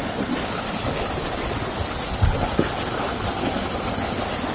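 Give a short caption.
Mountain stream rushing over rocks in small cascades, a steady, even rush of white water.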